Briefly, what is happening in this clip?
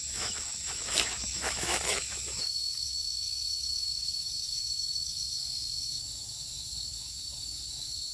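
Steady, high-pitched shrilling of insects at several pitches throughout.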